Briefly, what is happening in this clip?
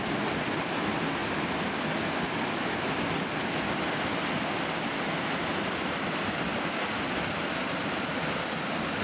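Waterfall pouring into its plunge pool.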